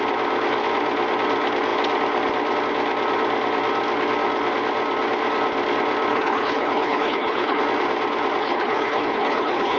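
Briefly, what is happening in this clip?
Home-movie film projector running steadily, its motor and film transport making an even mechanical whirr.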